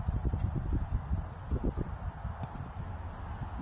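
Wind buffeting the phone's microphone: irregular low rumbling gusts with a faint hiss.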